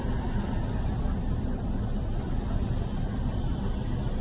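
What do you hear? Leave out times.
Steady low rumble of highway traffic at a crash scene.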